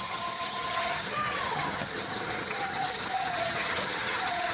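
Hot oil sizzling as chicken pieces deep-fry in a pan, growing louder about a second in and cutting off abruptly at the end. Faint gliding tones sound over the hiss.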